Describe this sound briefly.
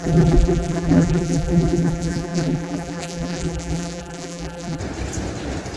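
Heavy rain falling steadily.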